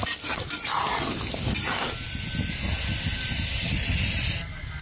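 Fish curry hissing and steaming in a metal kadhai, with a few sharp clicks of a metal spatula against the pan in the first two seconds. After that the hiss drops away and a low rumble remains.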